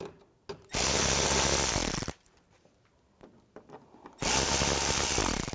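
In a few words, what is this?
power ratchet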